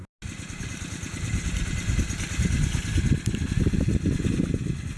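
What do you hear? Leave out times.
Engine of a walking tractor driving a water pump, running steadily with a fast, even firing beat.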